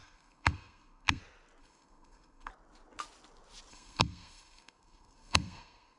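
An axe's poll hammering plastic felling wedges into the back cut of a large white pine, driving them in to tip the tree over. Three quick blows about half a second apart, then four more spaced a second or so apart, the last loudest.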